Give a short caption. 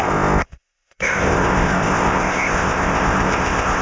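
Steam-engine-driven sawmill running: a steady mechanical din.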